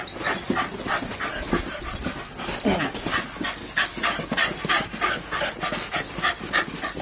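A Shiba Inu and a Boston terrier–French bulldog mix at play, panting quickly and rhythmically, with a couple of short whining sounds about two and three seconds in.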